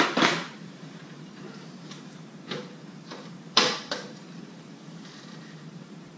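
Scattered short clicks and knocks, about seven in all, the loudest a little after one second and about three and a half seconds in, from a cover being handled on the side of a geothermal heat pump cabinet.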